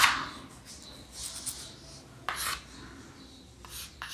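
Chalk scratching on a blackboard as words are written: a few short, faint strokes with quiet pauses between them.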